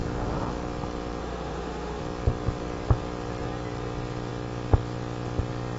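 Steady low electrical mains hum with a few faint, scattered clicks, and a faint rise of noise near the end.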